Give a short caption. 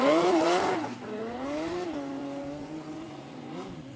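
Sport motorcycle launching off the drag-strip start line at full throttle.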